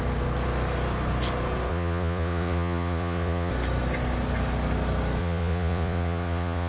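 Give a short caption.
Steady low engine hum, like a vehicle idling, with the faint noise of a crowd walking on a street.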